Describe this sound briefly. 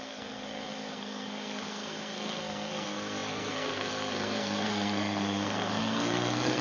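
Radio-controlled model airplane's motor and propeller droning in flight.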